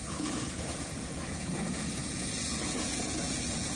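Tractor engine running steadily, driving a maize sheller. Dry corn cobs knock into a steel pan about half a second in, and again more softly near two seconds.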